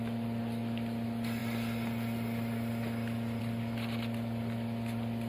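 JNR Class D51 steam locomotive standing with steam up, giving a steady hum. A high hiss of steam comes in about a second in.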